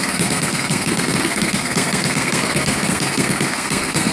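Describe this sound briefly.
Eachine ET8 single-cylinder four-stroke model engine running steadily.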